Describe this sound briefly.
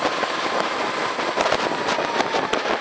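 Motorcycle engine running while riding, its tone drifting slowly up and down with road speed, under heavy wind crackle on a bike-mounted camera's microphone.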